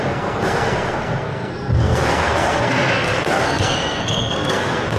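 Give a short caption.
Squash rally: sharp, irregular cracks of the ball off rackets, walls and the wooden floor, each ringing briefly around the court, with frequent short squeaks of court shoes on the floor.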